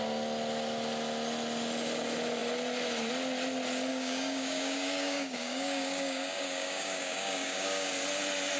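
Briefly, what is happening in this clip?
Diesel pickup truck engine at full throttle under heavy load, pulling a sled.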